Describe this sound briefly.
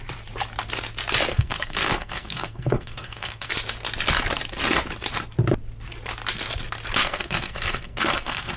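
Foil trading-card pack wrappers being torn open and crinkled by hand, in repeated bursts of crackly rustling.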